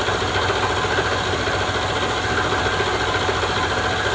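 Vertical knee mill's spindle running while its cutter takes a light climb cut along the end of a block, the table fed by hand: a steady machining sound with a fine, rapid pulse of the cutter teeth, throwing a nice even chip.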